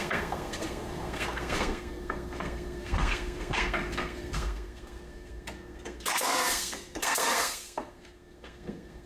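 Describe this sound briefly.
Pneumatic brad nailer firing nails into wooden door trim.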